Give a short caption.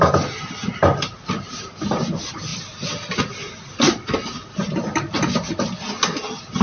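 A cloth rubbing and wiping the plastic housing of a blender motor base, with irregular light knocks and clicks as the appliance is handled.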